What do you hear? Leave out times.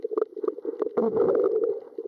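Underwater sound of a reef, recorded with the camera submerged: a steady, muffled rush of water scattered with many small crackles and clicks.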